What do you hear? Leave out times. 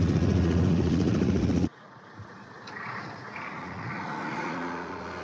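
Tandem-rotor helicopter's rotors and engine running loudly in flight.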